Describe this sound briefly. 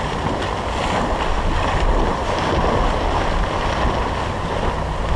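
Steady wind buffeting the microphone, with faint rustling of tent fabric and poles as a dome tent is raised.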